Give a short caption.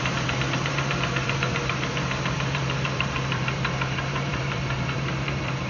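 Dainichi DLG-SHB engine lathe's headstock gearbox and spindle running steadily at 800 rpm.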